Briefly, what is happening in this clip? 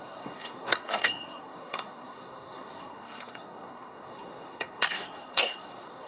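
Metal grill tongs clinking and knocking against grill grates and a cutting board: scattered clinks in small clusters, one with a brief ringing tone.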